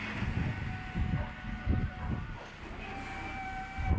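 TLF 20/40 fire engine's diesel engine running as the truck pulls out of its station bay. Two long steady high squealing tones ring out over the engine, one about a second in and another near the end.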